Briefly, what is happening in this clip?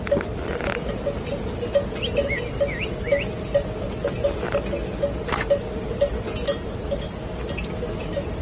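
Bells on a grazing flock of sheep, clinking faintly and irregularly.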